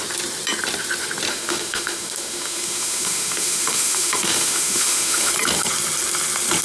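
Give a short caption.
Food sizzling in a pan while a utensil stirs and scrapes against it.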